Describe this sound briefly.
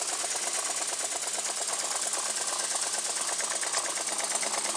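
Jensen #50 model steam engine running fast on steam from its riveted boiler, its piston, crank and spinning flywheel making a rapid, even clatter with no let-up.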